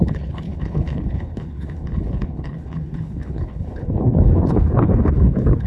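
Wind buffeting the microphone on a moving chairlift over a steady low rumble, with scattered light clicks; the wind grows louder about three and a half seconds in.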